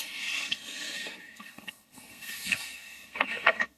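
Handling noise: a soft rubbing rustle, then a quick run of light clicks and rattles about three and a half seconds in.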